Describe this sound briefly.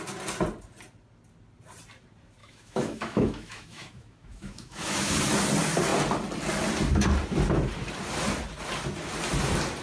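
Rustling and scraping of a National Tree Company Carolina Pine artificial Christmas tree's plastic branch sections being handled and lifted out of a cardboard box. The needles brush against each other and against the cardboard in long bouts, with a few sharp knocks, and there are short silent breaks between the bouts.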